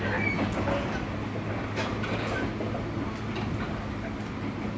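Running noise inside a JR 103 series electric train car: wheels rolling on the rails with scattered clicks and a steady low hum, getting slightly quieter.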